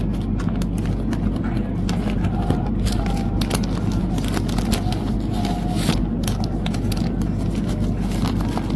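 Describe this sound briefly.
Fan kit packaging being handled and opened: plastic and paper crinkling and rustling.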